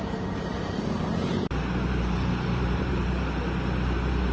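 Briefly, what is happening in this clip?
Steady running of heavy construction machinery engines.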